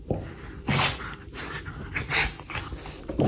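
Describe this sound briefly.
Squeaky rubber dog ball squeaking.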